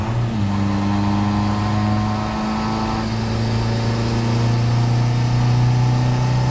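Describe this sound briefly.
The 1984 VW Rabbit's four-cylinder turbodiesel running under way, heard from inside the cabin.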